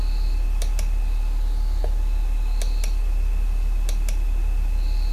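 Sparse clicks at a computer, mostly in quick pairs about a second apart, over a steady low electrical hum.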